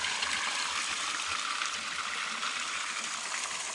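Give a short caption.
Water gushing steadily out of a pipe spout and splashing below, a continuous rush.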